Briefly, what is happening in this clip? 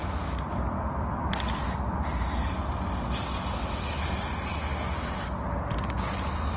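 Aerosol spray paint can hissing in many short bursts, stopping and starting with brief gaps between sprays.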